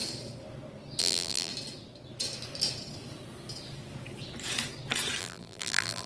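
Wire-mesh grill basket being handled on a tiled floor, its thin metal wires rattling and scraping in short bursts of clinks, with a denser run near the end.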